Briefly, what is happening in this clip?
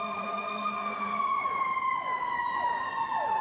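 Fire engine sirens from an aerial ladder truck responding with lights and sirens.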